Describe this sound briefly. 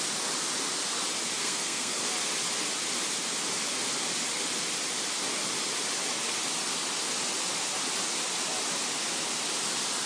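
Waterfall pouring into a rock-lined pool, a steady rushing hiss, with a shallow stream running over the rocks close by.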